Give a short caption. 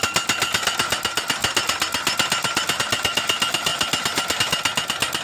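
Crash barrier post driver's engine running, with a couple of single metal clanks.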